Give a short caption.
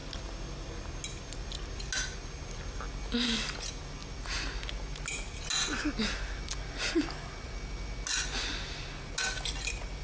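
Knives and forks clinking and scraping on plates at a meal table, a few scattered clinks at a time over a low steady hum.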